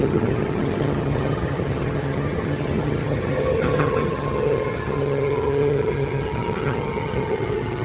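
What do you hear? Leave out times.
Toei 6300-series subway train heard from inside the car: wheels running on the rails, with repeated clicks over rail joints.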